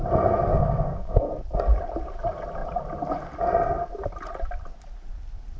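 Muffled water gurgling and sloshing heard underwater, swelling and fading every second or so, with a low rumble and a few scattered knocks.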